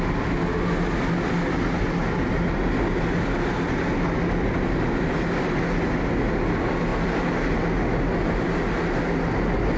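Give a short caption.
NYC Subway R211A train departing a station.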